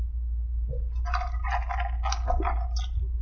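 Fountain lemonade sipped through a plastic straw from a paper cup: a couple of seconds of sucking and slurping mouth noise.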